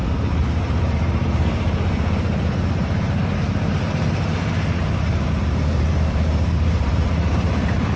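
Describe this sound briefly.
Steady low rumble and hiss of outdoor background noise, with no distinct event standing out.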